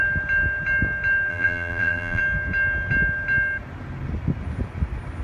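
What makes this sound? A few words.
crossing bell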